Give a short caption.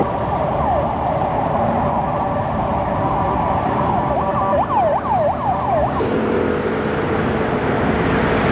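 Ambient vehicle noise from several clips cut together.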